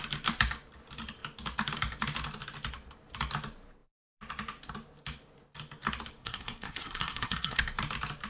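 Fast typing on a computer keyboard: dense runs of sharp key clicks, broken by short pauses, one of them a brief silence about four seconds in.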